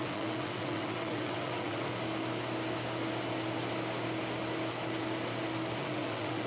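Cooling fans of a water-cooled desktop PC whirring steadily while the graphics card runs a full-load stress test, with a steady low hum under the whir.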